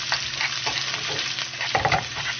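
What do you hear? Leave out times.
Smoked duck slices sizzling in a frying pan as metal chopsticks stir them, with clicks and scrapes of the chopsticks against the pan.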